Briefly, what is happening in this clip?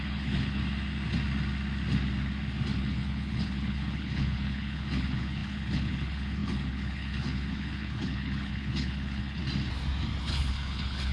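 Tractor engine running steadily while pulling a small square hay baler.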